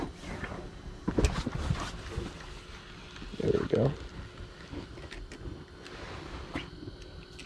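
Scattered small clicks and rustles from handling a spinning rod and reel, with a laugh trailing off at the start and a short voiced sound about three and a half seconds in.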